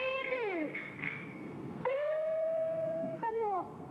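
Peking opera dan-role falsetto voice, from a male performer, delivering a drawn-out line. There is a short phrase that swoops up and falls away, a long held note about halfway through, then a falling glide near the end.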